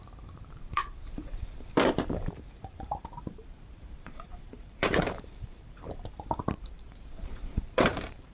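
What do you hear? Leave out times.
Rapid drinking from small plastic bottles of Vita Yogu yogurt drink: sucking, slurping and gulping at the bottle mouth.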